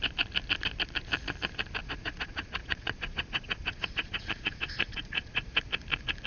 Jens' Place, Rogovo Rema, Mikro Papingo - Tadpoles
I'd be fascinated to know what is going on here. Recorded with a hydrophone I can hear tadpoles nibbling from a spawn covered branch and tail twitching, but I can't place the sounds which appear to be air expulsion. It was a glorious couple of hours and this clip is just a short example. I can also hear audible signals of cicadas and frogs vocalising.
Papigko, Greece, 18 July 2017